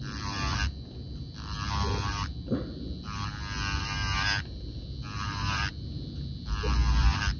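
Electric nail file whirring as its sanding bit grinds lifted nail product off a fingernail; the whine swells and drops back about once a second as the bit is pressed on and eased off the nail.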